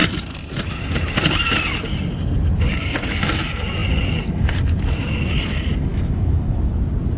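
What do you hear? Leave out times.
A radio-controlled car's electric motor and gears whining in spurts as it drives over rocks, with knocks and scrapes of wheels and chassis on stone and a steady low rumble underneath.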